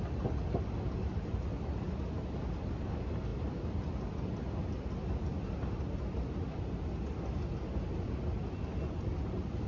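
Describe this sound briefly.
Long Underground station escalator running: a steady low rumble, with the broad hum of the station hall around it.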